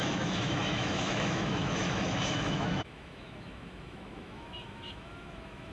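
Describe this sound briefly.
Jet airliner engines at takeoff power as the plane climbs out, a loud, steady roar.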